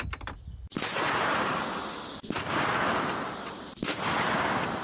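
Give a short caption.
A series of rifle shots from a Marlin 1895 Trapper lever-action .45-70 firing subsonic 410-grain loads. Each shot is a sharp report with a long echoing tail.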